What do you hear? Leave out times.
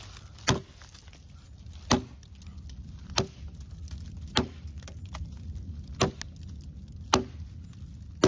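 Nedfoss 15-inch camp hatchet chopping into a dried-out, very hard branch.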